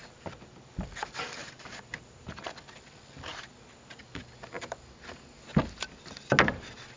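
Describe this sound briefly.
Wooden furring strips and shim pieces being handled and set down on a roof, giving irregular knocks and clatter, with a few louder wood-on-wood knocks.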